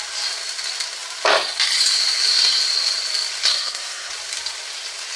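Chicken pieces sizzling in a nonstick wok, stirred with a spatula; the spatula knocks sharply against the pan about one and a half seconds in, with a couple of lighter knocks after.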